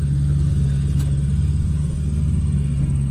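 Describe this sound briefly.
Diesel engine of a John Deere tracked forestry machine running steadily at a low idle, a continuous low drone.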